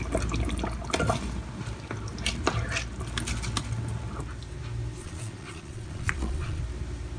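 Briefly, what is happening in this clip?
Kitchen cooking sounds.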